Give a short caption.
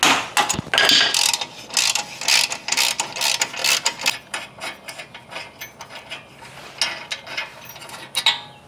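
Ratchet wrench with a 17 mm socket clicking in fast runs as brake caliper bracket bolts are backed out.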